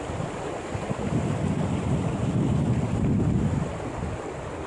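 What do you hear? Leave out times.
Steady rushing outdoor noise on a phone microphone.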